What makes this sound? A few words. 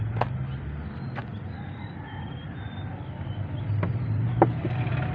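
engine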